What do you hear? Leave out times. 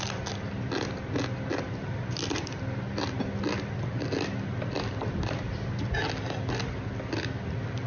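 A person chewing and crunching crisp fried jelawat fish, close to the microphone.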